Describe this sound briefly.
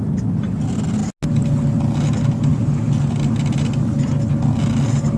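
Sailboat under sail: a steady rush of wind and water along the hull.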